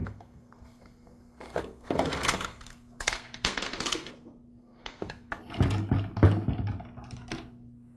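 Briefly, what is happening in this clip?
Screwdriver backing screws out of a Black and Decker CST1200 string trimmer's plastic handle housing: scattered clicks and rasping as the screws turn, and small clinks of screws landing on a wooden workbench.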